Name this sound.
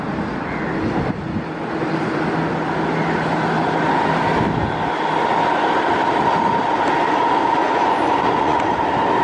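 train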